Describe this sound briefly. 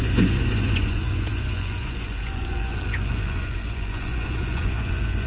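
Case Puma 195 CVX tractor's diesel engine running steadily as it tows a Grimme SE 150/170-60 two-row potato harvester up alongside a trailer: a steady low hum with a few faint clicks.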